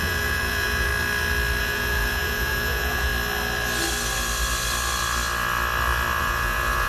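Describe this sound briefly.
Small refrigeration compressor running with a steady hum.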